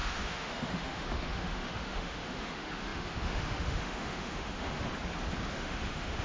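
Steady rush of flowing river water and distant waterfalls, with wind rumbling on the microphone. A nearer splashing of water fades away about half a second in.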